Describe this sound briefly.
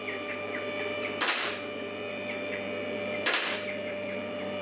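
Two-post car lift raising a car.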